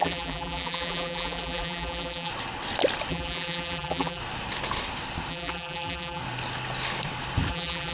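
Open wood cooking fire crackling with scattered sharp pops, under a stainless steel roaster of meat simmering in water with a steady sizzling hiss.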